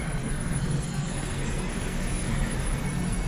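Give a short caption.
Loud, steady rumbling drone with a dense hiss over it, and faint high tones drifting in and out.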